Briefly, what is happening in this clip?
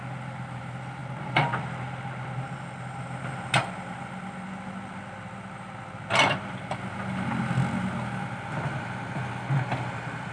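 Komatsu PC80 hydraulic excavator's diesel engine running steadily under load while the machine scrapes up topsoil, with a few sharp knocks from the bucket and arm.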